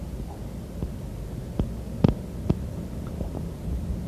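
Steady low hum and rumble from an old analogue recording, with three sharp clicks close together around the middle; the second click is the loudest.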